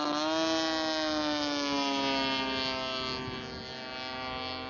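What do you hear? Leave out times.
Engine and propeller of a radio-controlled scale Pilatus PC-21 model plane droning in flight.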